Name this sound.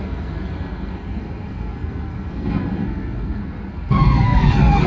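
car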